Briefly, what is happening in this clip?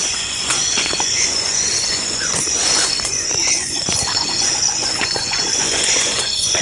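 Night insect chorus of crickets trilling in a steady, pulsing rhythm. Occasional short rustles and snaps of undergrowth come through as someone moves through the vegetation.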